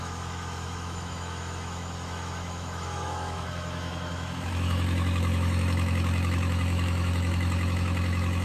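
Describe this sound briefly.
Small skid steer's Kubota V1100 four-cylinder diesel engine running steadily.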